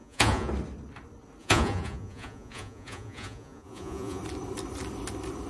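Hand-pulled noodle strands slapped twice onto a wooden chopping board: two sharp smacks about a second and a half apart. About three and a half seconds in, a steady sound of water boiling in a wok begins.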